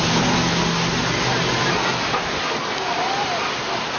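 Safari ride truck on the move: steady road and wind noise with a low engine hum that fades out about two seconds in, and faint voices in the background.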